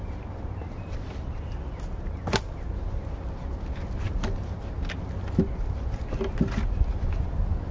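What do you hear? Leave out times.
A few scattered knocks and scuffs from hands working dirt and logs at the wall of a dug-out shelter.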